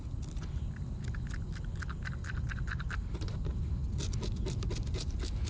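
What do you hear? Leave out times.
Knife blade scraping scales off a bluegill.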